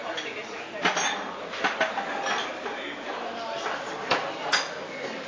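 Drinking glasses and crockery clinking as they are set into a plastic dishwasher rack. There are several sharp, scattered clinks over people talking.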